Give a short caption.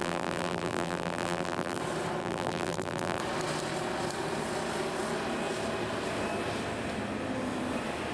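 Liebherr 974B excavator's large diesel engine running steadily at working revs while loading articulated dump trucks, with the noise of the machinery at work.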